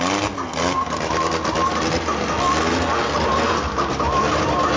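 Drag-racing VW Passat's engine running at low revs as the car rolls slowly, with a steady rhythmic mechanical chatter.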